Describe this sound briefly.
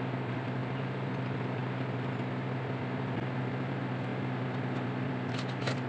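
A steady low machine hum, like a running engine, holds unchanged throughout.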